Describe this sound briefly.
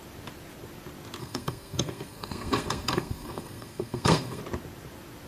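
Irregular sharp clicks and taps of hard 3D-printed plastic track links being handled and joined, with pliers pushing a filament pin through the links' hinge.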